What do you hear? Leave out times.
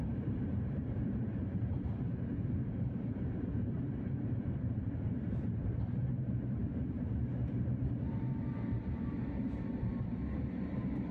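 Tatra T3R.PLF tram running along its track with a steady rumble.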